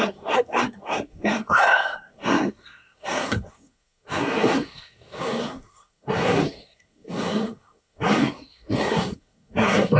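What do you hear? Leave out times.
Gritty rasping of a Blakes bronze seacock's tapered cone being turned back and forth in its body with valve grinding paste, lapping the cone into its seat to grind out scoring and pitting.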